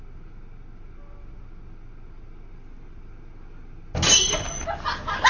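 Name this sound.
crow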